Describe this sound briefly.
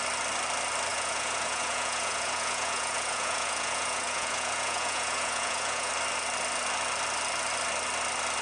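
A steady, unchanging mechanical drone with a few constant whining tones: a motor running at one even speed, with no rise or fall.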